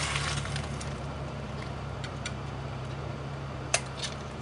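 A bow shot in near silence: a single sharp snap near the end as the string is released, then a softer tick a moment later.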